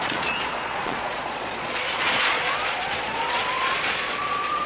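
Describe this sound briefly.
Link-Belt hydraulic excavators demolishing a building: a steady din of machinery and crunching debris with a few sharp knocks.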